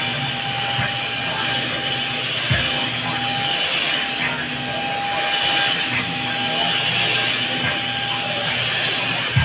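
Deerma electric anti-dust handheld vacuum cleaner running steadily over a fabric sofa, a constant rushing motor noise with a steady whine. There are a couple of short low thumps, about two and a half seconds in and near the end.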